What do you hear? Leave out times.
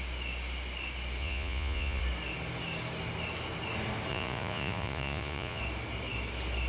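Night insects: crickets chirping in a steady, regular rhythm.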